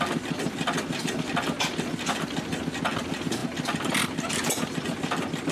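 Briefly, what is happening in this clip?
Several antique stationary flywheel gas engines running at once: a steady low drone with a quick, irregular clatter of overlapping pops and clicks.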